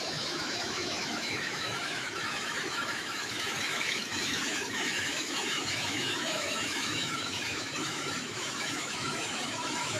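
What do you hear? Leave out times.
Plastic tape extrusion and winding machines running: a steady mechanical whir and hiss with a faint high whine.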